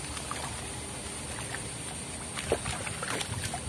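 Soft frog lure splashing and popping across the canal surface as it is retrieved, turning to a flurry of short splashes and clicks in the second half as a snakehead lunges at it near the end.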